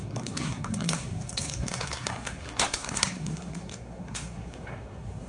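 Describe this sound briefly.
Foil Pokémon booster pack wrapper crinkling with scattered sharp crackles as the pack is handled and opened.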